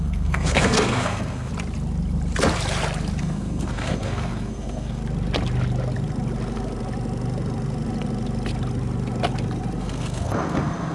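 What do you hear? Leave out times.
A boat's engine running steadily under wind and water noise.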